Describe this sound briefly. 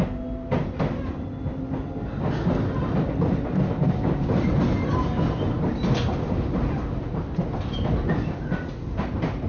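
Tobu 8000 series electric train running at speed, heard from inside motor car MoHa 8270: a steady rumble of wheels and running gear with irregular clacks as the wheels cross rail joints.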